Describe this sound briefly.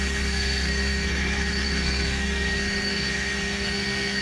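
Okuma MB-5000H horizontal machining center running.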